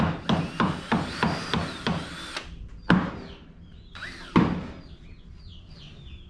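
A quick run of sharp knocks, about three a second, then two more spaced a second or so apart; afterwards small birds chirping repeatedly.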